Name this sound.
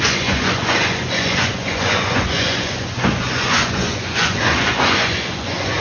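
exercise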